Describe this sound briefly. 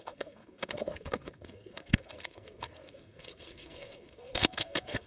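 Kitchen prep knocks.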